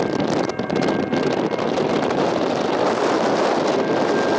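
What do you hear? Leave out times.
Wind buffeting the microphone over an approaching freight train led by GE ES44AC locomotives.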